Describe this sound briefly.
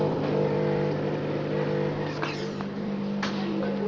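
Steady hum of an aquarium pump motor.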